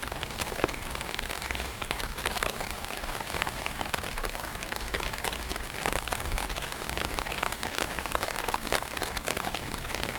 Reinsfeld, Deutschland - Regen prasselt auf Einmannzelt
Beste Aufnahme aus drei im Einmannzelt verbrachten Regentagen. Highlights: dickere Tropfen bei 21.8s und 38s; meine Lieblingsstelle jedoch bei 0h 01 min 13.150: ein besonders dickes und dadurch prägnant klingendes Exemplar eines Tropfens.